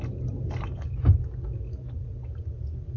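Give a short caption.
Water gurgling and trickling through the sunroof drain hose of a 2008 Infiniti G37 coupe, draining freely because the drain is clear. It sounds over a steady low rumble.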